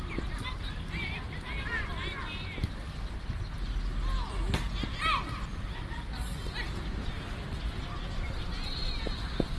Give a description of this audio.
Sports ground in elementary school, Many children play football, Traffic sound, birds sound, Binaural recordings, Sony PCM D100+ Soundman OKM II